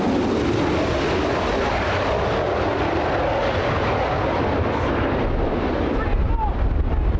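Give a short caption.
Lockheed Martin F-22 Raptor on landing approach.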